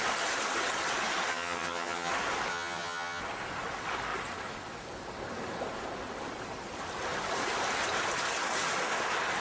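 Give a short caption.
Ocean surf.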